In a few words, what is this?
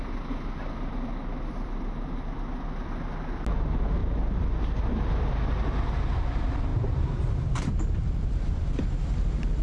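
bus engine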